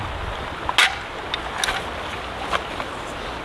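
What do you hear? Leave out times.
Metal clinks and knocks of a small propane camp stove being set up: a canister handled and set down on stones and a frying pan placed on the burner. About eight sharp knocks spread out.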